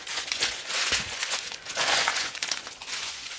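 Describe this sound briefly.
Small plastic bags of diamond painting drills crinkling as they are handled and sorted, an irregular run of crackly rustles.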